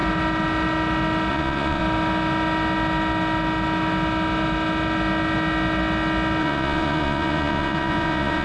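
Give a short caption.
Monarch 10EE lathe running steadily, its drive and spindle giving an even hum and whine of several fixed pitches that does not change.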